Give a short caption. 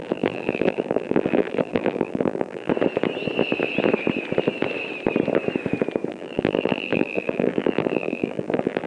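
Distant fireworks going off at many points at once: a dense, unbroken rattle of bangs and crackles.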